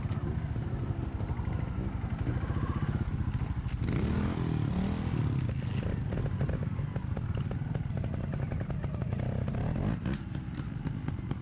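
Trial motorcycle engines running, one idling with a steady low beat throughout, revved up and back down once about four seconds in as a rider practises a wheelie.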